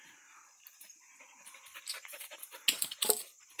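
Mostly quiet at first, then from about halfway a dog's faint panting and scattered crunching in dry leaf litter, with a few louder crackles near the end.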